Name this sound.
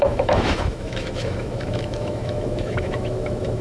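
kitchenware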